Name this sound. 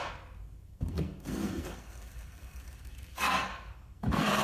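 taping knife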